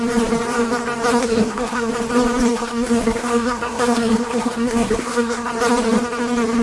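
A flying insect buzzing: a steady wingbeat hum held at one pitch with a slight waver, stopping shortly before the end.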